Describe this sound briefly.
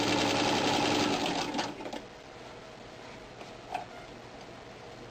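A 1937 Singer Model 127 sewing machine, driven by its 'B' electric motor, running and stitching steadily.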